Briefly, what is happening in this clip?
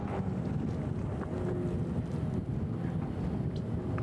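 Strong wind buffeting the microphone over choppy water.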